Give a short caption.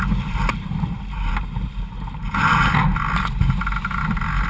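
Water rushing and splashing along the hull of an RS Vago sailing dinghy as it sails fast through chop, with gusty wind buffeting the microphone.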